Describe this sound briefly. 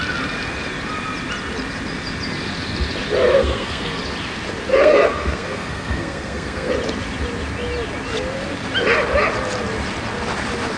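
Dogs barking and yelping several times over the field.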